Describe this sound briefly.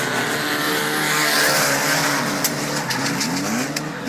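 Stock car engines revving up and down as the cars lap an oval track.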